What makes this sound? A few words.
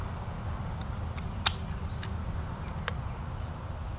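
vest buckle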